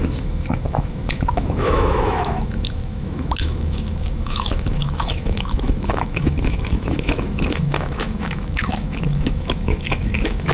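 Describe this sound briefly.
Close-miked chewing of French fries: soft crunching and biting with sharp mouth clicks at irregular intervals.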